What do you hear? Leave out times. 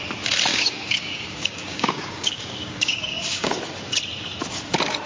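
Tennis rally on a hard court.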